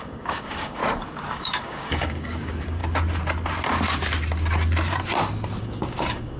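A cardboard oil-filter box being handled and opened and the new oil filter slid out: scattered rustles and sharp clicks, the loudest a little past halfway.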